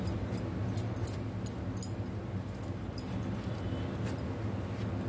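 Metal spoon spreading mayonnaise over a slice of toasted bread: a run of short, irregular crisp scrapes, over a steady low hum.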